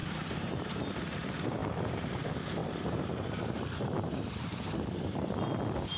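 Wind buffeting the microphone over the steady running of a motorcycle ridden slowly, at about 20 km/h.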